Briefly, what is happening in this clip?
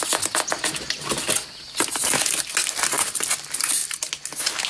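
Close-up crinkling and rustling of paper and tape-covered paper crafts being handled, with many quick crackles and taps as a paper box is opened and a tape-wrapped paper headphone model is lifted out and turned over in the hands.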